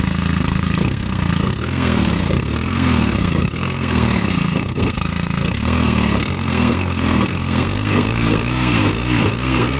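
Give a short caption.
Shindaiwa T344 string trimmer's two-stroke engine running shortly after a cold start.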